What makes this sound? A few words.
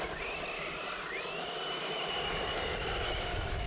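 drone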